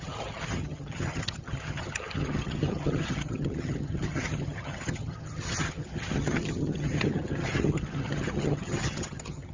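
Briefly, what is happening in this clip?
Footsteps and rustling through dry grass and brush, a run of irregular crackles as the stalks and twigs are pushed through, over wind rumbling on the microphone.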